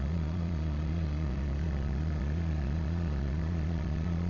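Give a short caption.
Motorcycle engine running steadily at riding speed, heard from on the bike.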